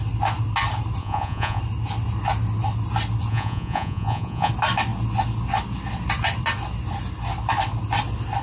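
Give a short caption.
Rice toasting in hot oil in a metal canteen cup.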